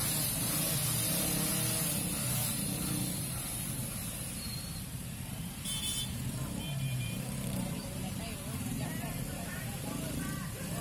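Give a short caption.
Motorcycle engines running amid a large crowd of many people talking at once. A dense, steady mix with no pauses.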